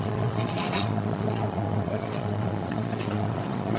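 A steady low mechanical drone with a few sharp clanks and knocks scattered through it, the loudest near the start and near the end.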